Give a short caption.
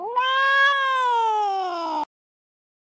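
A domestic cat meowing.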